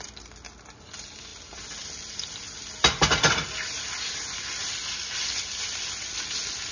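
Raw beef chunks sizzling as they are dropped into smoking-hot oil in a cast-iron skillet to sear. A faint sizzle turns into a sudden loud hiss about two and a half seconds in as the meat lands, then a steady sizzle.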